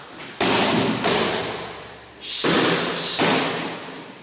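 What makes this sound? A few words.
kick pad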